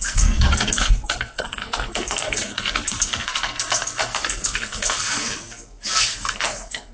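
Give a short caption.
Typing on a computer keyboard.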